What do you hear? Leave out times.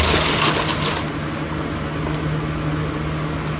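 Crinkling of cookie packaging as vanilla wafers are taken out and laid into the pudding.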